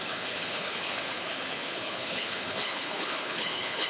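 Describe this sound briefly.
Metal fabrication shop ambience: a steady, dense hiss of machinery noise with faint thin whining tones over it.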